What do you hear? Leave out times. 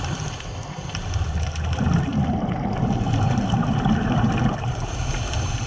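Scuba diver breathing through a regulator underwater.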